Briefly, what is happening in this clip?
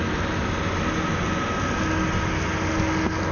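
Passenger train running, heard from an open coach doorway: rushing wind and rail noise.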